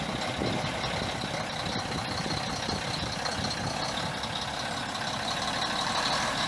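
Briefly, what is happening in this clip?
1983 Mack RS686LS dump truck's six-cylinder turbo diesel running loudly.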